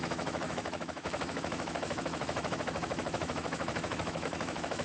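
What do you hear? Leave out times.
Helicopter rotor chop.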